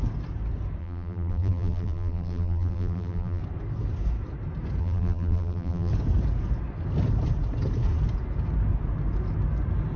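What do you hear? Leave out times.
Steady low rumble of a car on the move, engine and tyre noise heard from inside the cabin.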